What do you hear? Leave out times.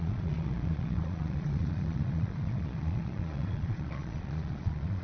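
Steady low rumble of street traffic.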